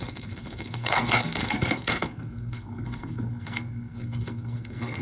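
Tarot cards being shuffled and handled: a quick, dense run of card clicks and flutters for about two seconds, then scattered softer taps.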